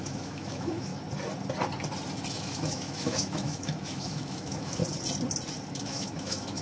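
Rice being poured from a steel bowl into a pot of boiling chicken stock: the stock bubbles steadily while the grains patter and splash into it in many small irregular clicks.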